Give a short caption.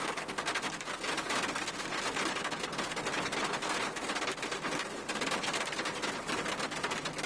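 Hail and heavy rain pelting a truck's roof and windshield, a dense, steady patter of countless small impacts heard from inside the cab.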